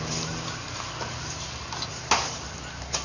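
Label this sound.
vehicle engine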